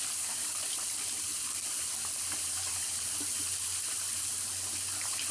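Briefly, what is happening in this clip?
Paneer kofta balls deep-frying in hot oil: a steady sizzle and bubbling that grows slightly louder as more koftas go into the pan.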